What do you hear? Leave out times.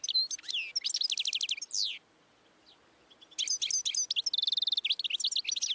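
European goldfinch singing.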